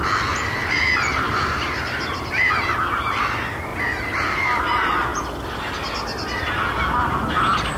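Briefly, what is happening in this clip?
Greylag geese honking in repeated series, with black-headed gulls, rooks and great tits calling among them.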